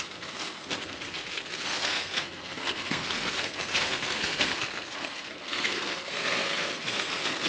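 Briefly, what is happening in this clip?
A thin plastic toilet waste bag crinkling and rustling continuously as it is unfolded by hand and fitted into a portable camping toilet.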